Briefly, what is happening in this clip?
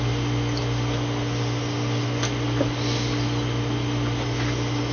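A steady low hum with occasional faint clicks and scrapes of forks against pie dishes as pie is cut and eaten.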